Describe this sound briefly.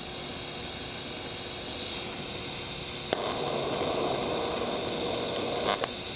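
TIG welding arc on thin sheet-metal fender panels.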